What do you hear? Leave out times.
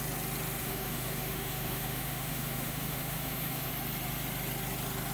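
Clarke bandsaw mill's gasoline engine running steadily under load as the band blade saws through a white pine log.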